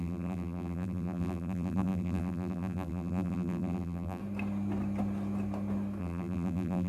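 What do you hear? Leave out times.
Midea front-loading washing machine turning its drum in the wash cycle. The motor starts abruptly and runs with a steady hum while the wet clothes tumble and slosh.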